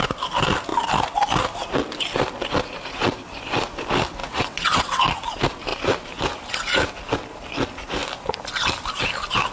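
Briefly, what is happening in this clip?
A person biting and chewing round pieces of hard ice, a dense, irregular run of sharp cracks and crunches.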